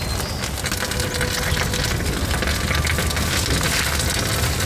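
Spare ribs sizzling and crackling on the hot grate of an offset smoker: a dense, irregular patter of small pops.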